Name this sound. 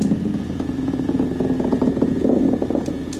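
vibrator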